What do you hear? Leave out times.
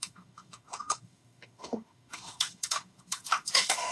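Clear plastic card holders clicking and clacking as trading cards are handled and set down, in scattered short taps.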